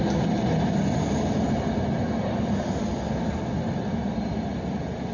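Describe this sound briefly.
ÖBB Class 4020 electric multiple unit pulling in and slowing to a stop.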